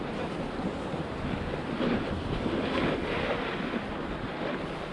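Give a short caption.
Wind rushing over an action camera's microphone while sliding downhill on snow, with repeated swells of edges scraping across the packed snow.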